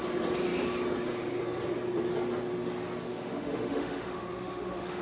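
A steady machine hum with a few faint, even-pitched tones in it, held at one level throughout.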